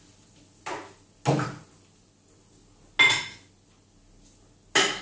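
Plate and spatula knocking and clinking against the stainless steel bowl of a kitchen robot as sausage pieces are scraped in: four short knocks, the later two sharper clinks.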